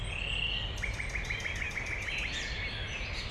Berlin, Friedhof Columbiadamm - dawn chorus
Berlin, cemetery Friedhof Columbiadamm, before sunrise, dawn chorus day, nighingale and other birds
singing
(SD702, Audio Technica BP4025)
Berlin, Deutschland, 3 May